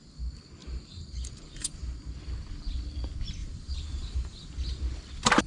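River ambience in stormy weather: uneven low rumbling of wind on the microphone, a faint steady insect trill, and a single sharp knock near the end.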